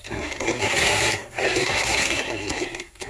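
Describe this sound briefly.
Hands handling a plastic remote-control toy tour bus and its controller on a tabletop.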